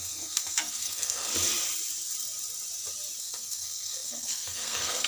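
Aloo paratha sizzling on a hot tawa griddle, briefly louder about one and a half seconds in, with a few light clicks of metal tongs against the pan.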